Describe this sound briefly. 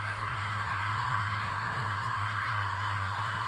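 A 360 sprint car's 360-cubic-inch V8 engine heard from the cockpit in a dirt-track race, running loud and steady with only small rises and dips.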